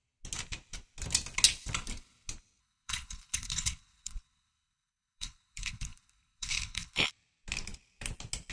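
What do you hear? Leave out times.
Stiff printed-board 3D puzzle pieces handled and slotted together by hand: irregular clicks, taps and scratchy crackles in short clusters with silent gaps between.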